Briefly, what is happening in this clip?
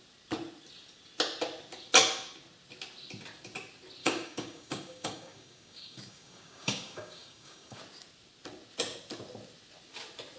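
Scattered knocks and clicks of metal parts handled by hand as a Yamaha YL1 motorcycle engine is shifted and lined up in its frame.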